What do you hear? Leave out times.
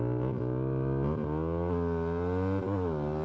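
Big-bore (68 mm) Yamaha Exciter single-cylinder four-stroke under hard acceleration, the engine pitch climbing with brief dips at the gear changes.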